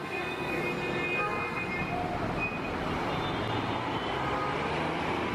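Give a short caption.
Busy city road traffic with frequent short horn toots.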